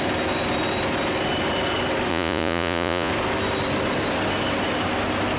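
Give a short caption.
Sandvik QA440 double-deck mobile screening plant running while screening damp lime: a loud, steady machine noise of its engine with the rattle of its two vibrating screen boxes, with a low steady hum underneath.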